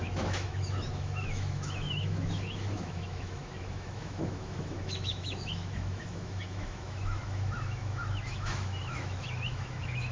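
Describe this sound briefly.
Small birds chirping in the background, with a low steady hum and a few faint clicks underneath.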